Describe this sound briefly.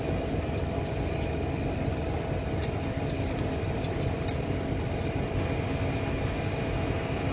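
Bus engine and running noise heard from inside the passenger saloon: a steady hum and rumble as the bus drives.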